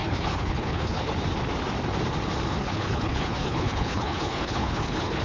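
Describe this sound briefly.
Racing kart running at speed on track: a loud, steady mix of engine and rushing noise with no breaks.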